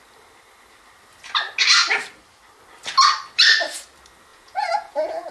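Puppies barking in play: two pairs of short, sharp barks, then a drawn-out wavering call that falls in pitch near the end.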